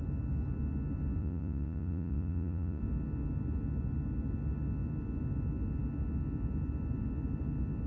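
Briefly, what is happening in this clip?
Airbus A320-200 jet engines running steadily: a constant low rumble with several steady whining tones above it, unchanging throughout.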